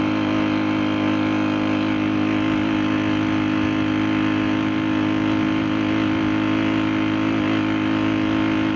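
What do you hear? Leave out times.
Small 35 cc four-stroke engine running at a steady speed, its pitch and loudness holding constant throughout.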